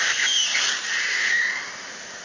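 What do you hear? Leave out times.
Helium hissing out of a helium tank's nozzle into the blimp's balloon as it inflates.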